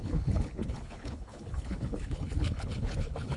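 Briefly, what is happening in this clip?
Wind buffeting the microphone out on open water: an uneven low rumble that rises and falls, with no steady engine tone.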